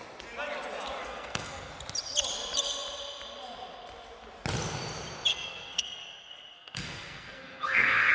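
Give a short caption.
Indoor futsal play on a hard sports-hall floor: the ball being kicked and thudding on the court, shoes squeaking, and players calling out, all echoing in the hall.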